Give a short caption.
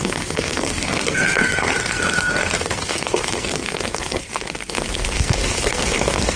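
Steady rain falling.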